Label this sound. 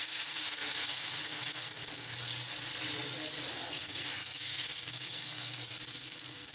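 sizzling batter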